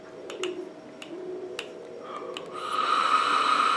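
A few light clicks, then, about two and a half seconds in, a long steady hiss of air drawn through a Freemax Starre Pure sub-ohm tank with a ceramic coil as it is inhaled from.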